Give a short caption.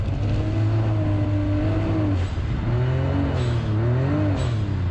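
Can-Am ATV engine running at a steady pitch while cruising on sand.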